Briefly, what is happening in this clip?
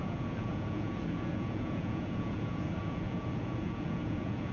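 Cabin noise of a Boeing 777-300 in its climb after take-off: the Rolls-Royce Trent 800 engines and airflow make a steady low rumble.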